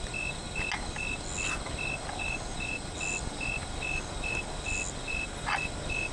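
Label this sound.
cricket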